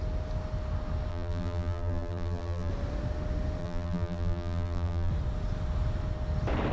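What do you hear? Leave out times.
Wind rushing over the microphone of a paraglider in flight.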